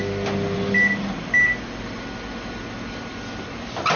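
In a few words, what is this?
microwave oven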